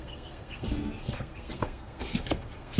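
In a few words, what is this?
handling noise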